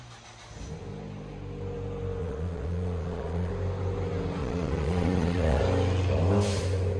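Ford Fiesta ST's turbocharged four-cylinder revved through a 3-inch stainless Thermal R&D cat-back exhaust with resonator, muffler and quad tips. The revs climb about half a second in and are held, growing louder for several seconds. Near the end the throttle is let off with a short sharp hiss from the turbo's blow-off valve.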